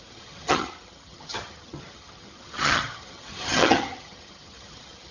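Notched trowel spreading tile adhesive onto a wall: several scraping strokes, a sharp one just under half a second in and two longer, louder ones about two and a half and three and a half seconds in.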